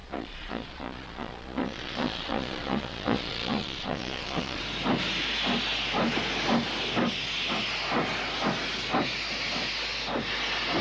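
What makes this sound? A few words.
steam locomotive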